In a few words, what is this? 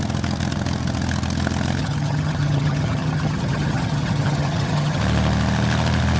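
aircraft engine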